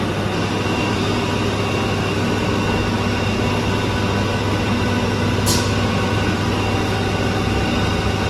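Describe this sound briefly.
A Haas VF-3YT/50 CNC vertical mill runs behind its closed doors with coolant spraying inside the enclosure. It makes a steady machine hum with several steady whining tones over a hiss.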